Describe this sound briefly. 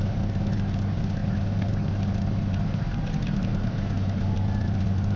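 Tractor engine running steadily under load, pulling a pull-type forage harvester that is chopping corn, heard from inside the tractor cab as a constant low drone.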